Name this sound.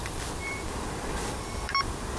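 metal detector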